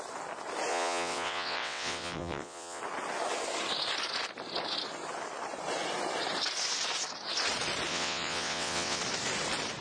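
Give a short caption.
Wind rushing over the microphone of a camera moving downhill on a ski slope, mixed with the hiss and scrape of skis on packed snow.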